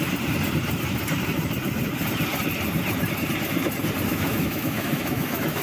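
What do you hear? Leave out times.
A concrete mixer's engine running steadily, with a fast even rhythm and no change in speed.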